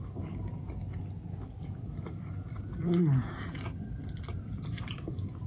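Chewing food with the mouth closed, soft small wet clicks, with one short hummed "mmm" falling in pitch about three seconds in. A faint distant siren wails slowly up and down behind it.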